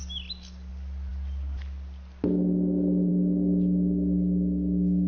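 Large Buddhist temple bell struck once about halfway through, then ringing on loudly with a deep hum and several steady overtones. Before the strike, a low hum lingers and birds chirp.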